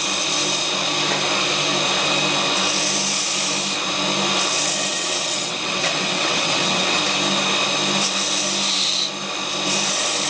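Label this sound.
belt grinder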